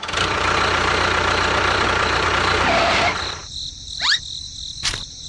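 Tractor engine running steadily for about three seconds, then stopping. A short rising whistle follows, and near the end a quick, even run of plops.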